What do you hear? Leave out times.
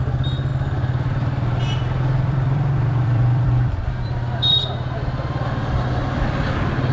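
Motorcycle engine running steadily with wind and road noise as it rides.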